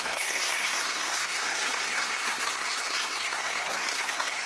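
Studio audience applauding steadily after a correct answer.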